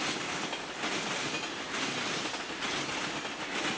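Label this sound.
freight train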